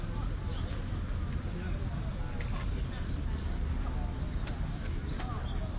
Yuanlin Park, Changhua County - Walk through the Park
Walk through the Park, Traffic sound, Many people play chess, sound of birds, Children's play area